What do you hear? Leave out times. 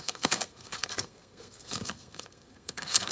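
Thin clear plastic card sleeve crinkling and rustling in short irregular bursts as it is handled and a trading card is slid into it.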